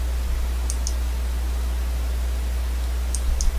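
Computer mouse clicking twice, each a quick press-and-release, about half a second in and again about three seconds in, as photos are paged through. A steady low hum runs under it, with soft low thumps at the start and around the second click.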